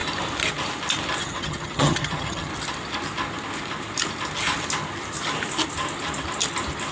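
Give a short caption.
Close-up eating sounds of rice and curry eaten by hand: irregular wet smacks and clicks of chewing and lips, with soft rustle of fingers mixing rice on the plate.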